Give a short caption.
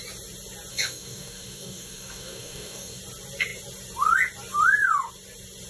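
African grey parrot whistling in short calls.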